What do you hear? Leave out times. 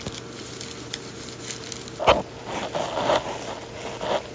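A cat chewing and tugging at a plastic trash bag, the plastic crinkling and snapping.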